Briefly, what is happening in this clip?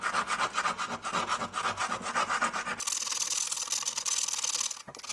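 Hand grout saw scraping back and forth in the grout joints around a travertine backsplash tile, cutting out the old grout so the tile can be removed.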